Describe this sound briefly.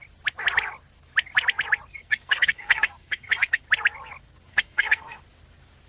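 Common quail calling: quick runs of sharp, high-pitched notes in repeated bursts.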